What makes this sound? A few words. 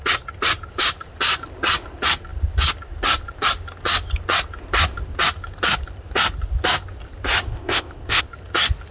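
spray bottle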